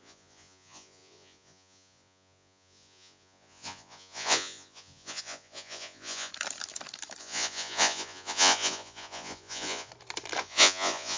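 Plastic wrapper of a Donruss Optic football fat pack crinkling and tearing as it is opened by hand. It starts about three and a half seconds in, after a few faint taps, and carries on with several loud crinkles.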